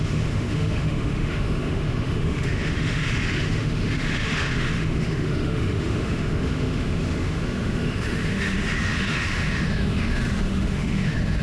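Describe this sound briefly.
Electric hair clippers running steadily over a low rumbling drone while a head is shaved.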